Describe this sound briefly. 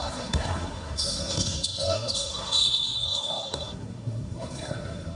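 A basketball dribbled on a hardwood gym floor, with sneakers squeaking and players' voices shouting in the echoing hall.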